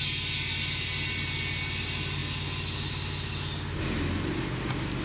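Air compressor running steadily while compressed air hisses into a Cheetah bead-seater tank. The hiss cuts off a little before three and a half seconds in as the compressor keeps running, and a sharp click follows about a second later.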